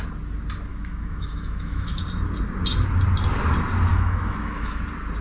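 Small metal clicks and taps of hand tools and footpeg parts being worked at a dirt bike's footpeg mount. There is one sharp click near the start, then a scatter of lighter clicks, with a low rumble about two and a half seconds in.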